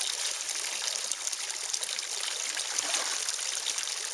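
Pond water trickling and splashing steadily, with koi churning the surface as they crowd in to feed, making many small splashes.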